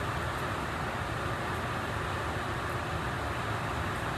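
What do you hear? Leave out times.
Steady, even background noise with a low rumble and a hiss, and a few faint ticks.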